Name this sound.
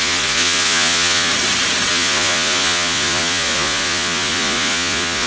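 sizzling pan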